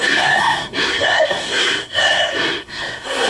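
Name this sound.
human voice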